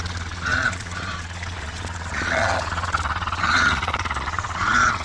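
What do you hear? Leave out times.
African geese honking.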